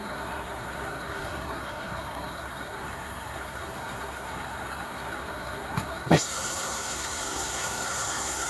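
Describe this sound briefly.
Massey Ferguson tractor's diesel engine running steadily.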